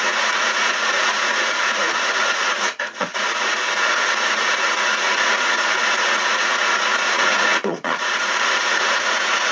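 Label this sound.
radio static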